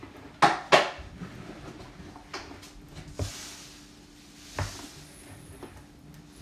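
Clicks, knocks and short scrapes of a metal food can being worked open by hand at its lid, with two sharp knocks a little after half a second in.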